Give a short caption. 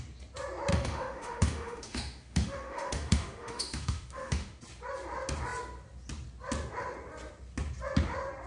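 Basketball dribbled on concrete, a steady run of sharp bounces.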